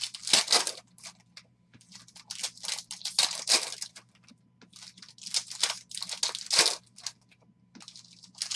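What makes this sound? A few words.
foil wrapper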